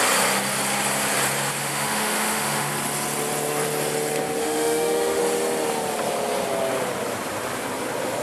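Outboard motorboat engines running fast over open water, a steady engine hum over rushing wash and wind. The engine note slides down about six to seven seconds in, and another note rises about eight seconds in.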